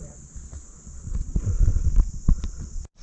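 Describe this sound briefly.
Steady high drone of insects.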